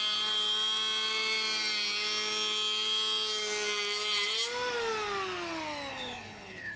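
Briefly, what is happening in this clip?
Cordless 21V brushless electric planer running at full speed with a steady high whine as it takes a deep cut in oak.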